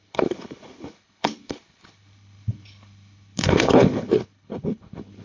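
Handling noise from the recording phone as it is shifted and held against the tank: a few scattered clicks and scrapes, and a louder rustling scrape about four seconds in, over a steady low hum.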